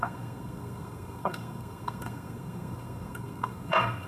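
Spoon stirring a glue mixture in a glass bowl, clicking against the side now and then, with a louder clink about three and a half seconds in.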